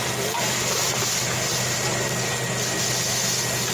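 Bags and gear being handled and packed, with faint scattered clicks and one sharp click about half a second in, over a steady low background hum.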